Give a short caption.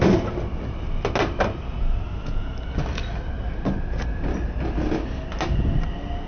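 Several sharp knocks and clanks from gear being handled.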